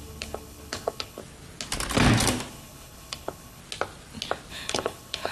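A wooden door is pushed shut with a thud about two seconds in, with scattered light clicks and taps around it.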